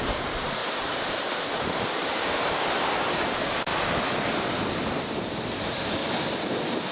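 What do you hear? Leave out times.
Storm wind gusting across the microphone over choppy, wind-driven harbour water, a steady rushing noise.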